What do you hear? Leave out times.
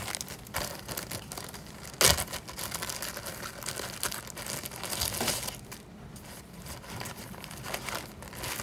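A clear plastic zip bag and a paper wrapper crinkling as they are handled and opened.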